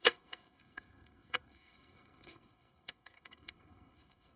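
Handling noise of a metal lightsaber hilt and a small screwdriver: one sharp click about a quarter second in, a few smaller clicks, then scattered faint ticks as the screwdriver is set to a small screw in the hilt.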